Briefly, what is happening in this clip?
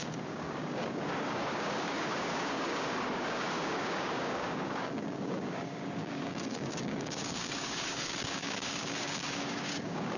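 Sea-Doo RXP personal watercraft running at speed, its engine and jet drive loud and steady, with the pitch swelling up and back down a couple of times. Water rushes and sprays around the hull, with wind buffeting the microphone.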